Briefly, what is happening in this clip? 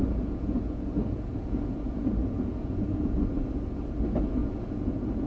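Train passing close by.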